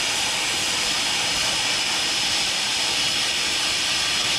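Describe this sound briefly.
Plasma cutter cutting through thick metal: a steady, loud hiss of air and arc.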